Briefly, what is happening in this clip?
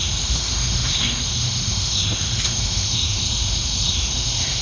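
Steady, high-pitched chorus of insects such as crickets at dusk, with a low rumble underneath and a few faint clicks.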